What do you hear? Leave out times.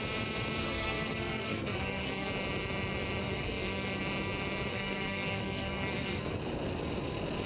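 Two-stroke shifter kart engine running hard on track, heard from on board. Its pitch climbs slowly along long pulls, breaking and jumping abruptly a few times.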